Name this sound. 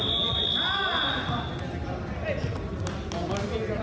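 signal tone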